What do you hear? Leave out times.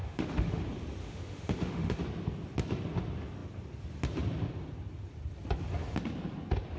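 Aerial fireworks shells bursting in quick succession.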